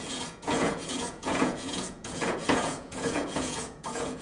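Gas grill grates being scrubbed clean, a rasping back-and-forth scrape repeated about two to three times a second.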